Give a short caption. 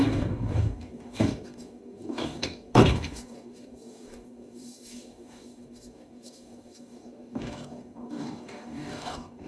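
Kitchen handling sounds at a stove: scattered clicks and knocks of containers and utensils.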